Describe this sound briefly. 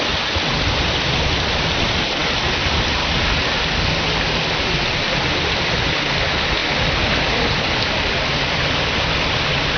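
Steady splashing of water falling into a koi pond from its water feature, a constant rushing hiss with no change throughout.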